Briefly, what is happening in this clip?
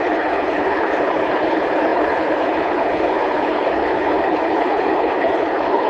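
Steady rolling noise of a long freight train's wagons running along the line, an even roar that holds throughout.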